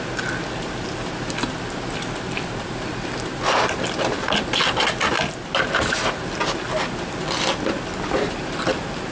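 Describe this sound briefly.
Close-miked eating of sausage and pepperoni pizza: scattered mouth clicks and chewing.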